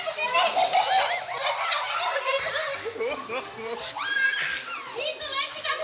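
Children's and adults' voices calling out and laughing, no clear words, with high gliding child-like calls.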